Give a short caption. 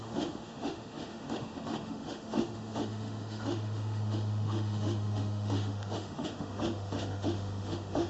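Golden retriever puppies play-fighting on a blanket.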